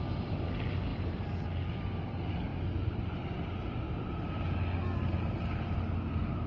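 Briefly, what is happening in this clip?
Jet engines of a UPS Boeing 767-300 freighter on landing.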